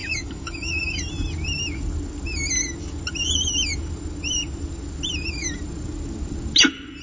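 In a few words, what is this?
falcon chick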